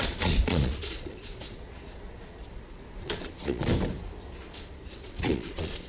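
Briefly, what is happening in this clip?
Irregular knocks and scrapes of a hand tool chipping and prying old foam and debris out of a fiberglass boat hull's floor.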